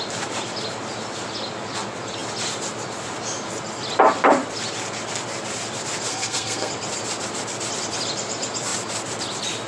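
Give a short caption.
Wood stain being rubbed onto a wooden 2x4 fence board: a soft, steady scrubbing on the wood.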